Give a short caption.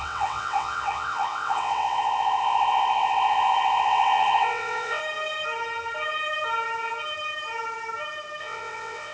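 An emergency-vehicle siren, growing louder, over steady outdoor background noise.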